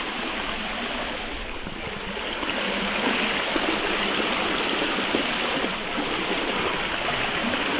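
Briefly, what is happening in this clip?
Small forest stream and waterfall splashing over rocks: a steady rush of running water.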